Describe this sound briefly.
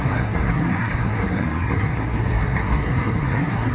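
Steady cabin noise of a jet airliner on approach, heard from a window seat: a deep, even rush of engine and airflow with a faint steady hum, unchanging throughout.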